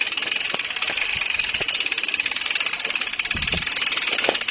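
Bicycle rear freewheel clicking rapidly and steadily as the bike is pushed uphill, with a dull thump about three and a half seconds in.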